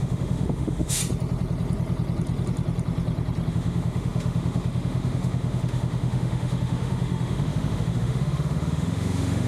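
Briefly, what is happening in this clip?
Honda Rebel 500's parallel-twin engine running steadily while the motorcycle cruises.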